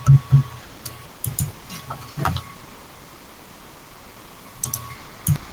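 Low pulsing thumps, about four a second, stop about half a second in. After them come a few faint, sharp clicks scattered over the quiet.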